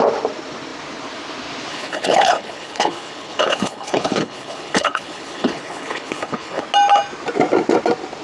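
Small items of camping gear being handled and set down: irregular knocks and clinks, with one short ringing clink about seven seconds in.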